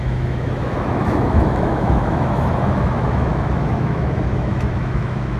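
Outdoor road traffic noise: a vehicle passing, swelling about half a second in and fading after the middle, over a steady low hum.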